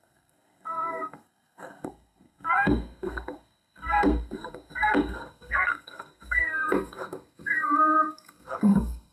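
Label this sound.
espresso maker pump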